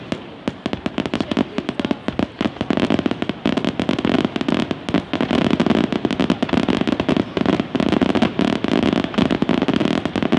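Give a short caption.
Aerial fireworks display: shells bursting in rapid succession, a dense run of overlapping bangs and crackles.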